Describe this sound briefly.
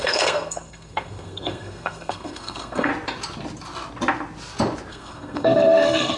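Scattered metallic clicks and clanks of steel jack gear being handled as a floor jack is set under the car.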